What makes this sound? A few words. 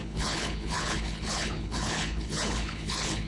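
dog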